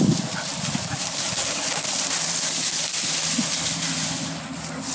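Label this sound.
grass rustling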